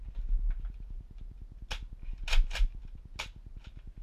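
Sharp plastic clicks and clacks from a Nerf Tri-Strike blaster's mechanism being worked by hand, irregularly spaced and louder in the second half. The button meant to release the priming isn't working.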